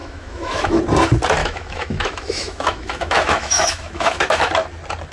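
Hot Wheels cars in plastic blister cards being pulled out of a cardboard shipping case: a run of light clicks, scrapes and rustles of plastic and card against each other.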